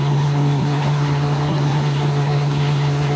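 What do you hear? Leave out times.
Cummins six-cylinder turbo diesel engine of a 1997 Komatsu PC400LC-6 excavator idling steadily.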